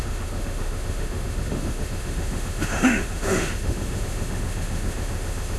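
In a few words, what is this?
boat engine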